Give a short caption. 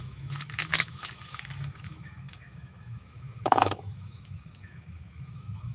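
Bird's-eye chilies being picked by hand.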